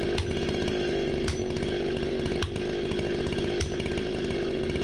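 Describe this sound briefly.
Chainsaw running at steady full throttle, cutting into the base of a large oak trunk.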